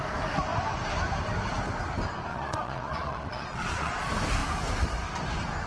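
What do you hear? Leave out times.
A spinning disc ride running along its curved track, a steady loud rumble with voices of riders and onlookers mixed in.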